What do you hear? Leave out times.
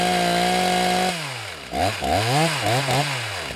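Two-stroke chainsaw revving up and down.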